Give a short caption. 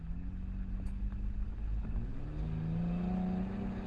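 Toyota FJ Cruiser's 4.0-litre V6 engine driving over soft sand dunes.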